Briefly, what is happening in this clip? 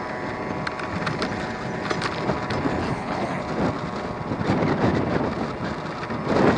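Electric scooter riding along a road in traffic: steady wind rushing on the microphone with road and traffic noise.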